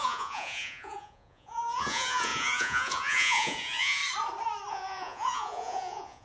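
Babies laughing and squealing, with a short pause about one and a half seconds in.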